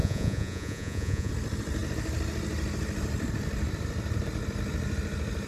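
Engine of an off-road trial buggy running steadily with a low, even hum as the buggy drives slowly through mud, with no hard revving.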